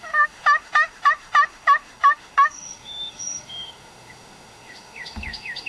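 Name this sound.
turkey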